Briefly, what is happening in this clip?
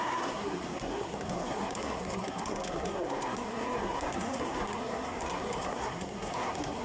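Engine of a competition safari off-road racing vehicle, heard from inside the cab under hard driving on a loose quarry track. Its pitch rises and falls repeatedly as it accelerates and backs off, over steady gravel and tyre noise.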